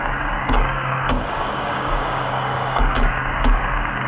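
Rotary mode switch on a Super Star 2000 CB transceiver clicking through its detents, about five separate clicks, over steady receiver hiss from the radio's speaker with no signals on the band.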